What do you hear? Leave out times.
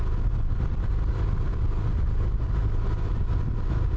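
Engine aboard a motorised outrigger fishing boat (bangka) running loudly and steadily, a deep even drone with a thin steady whine above it.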